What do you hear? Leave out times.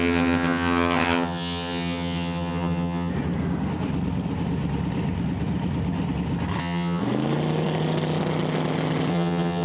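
Drag race car engines at high revs.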